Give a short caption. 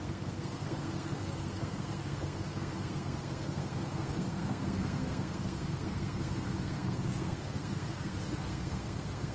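Motor vehicle engine idling steadily with a low hum.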